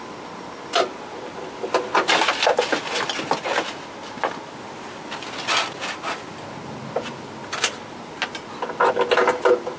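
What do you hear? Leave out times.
Irregular sharp snaps from a powered-up vacuum-tube TV chassis on its test CRT, some single and some in quick clusters.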